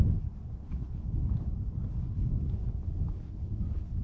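Wind buffeting the microphone of a pole-mounted 360° camera: a low, uneven rumble that swells and fades.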